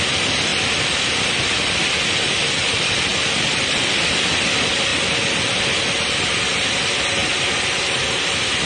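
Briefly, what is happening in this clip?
Multi-blade stone slicing saw (12–14 segmented blades on one shaft) cutting granite blocks under a cooling water spray: a loud, steady hiss with the cutting blades and falling water blended together.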